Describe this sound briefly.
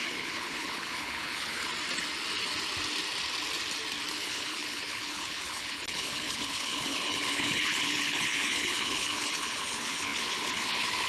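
Battery-powered DX Train toy trains running on plastic track, their small motors whirring steadily. The sound swells each time a train passes close, several times over.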